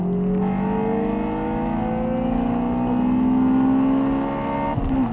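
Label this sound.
car engine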